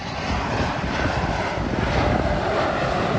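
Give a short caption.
Twin-engine jet airliner flying low overhead on final approach to land.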